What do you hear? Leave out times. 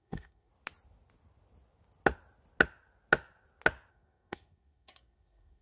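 Wooden baton knocking on a wooden stake, driving it into the ground: seven sharp strikes.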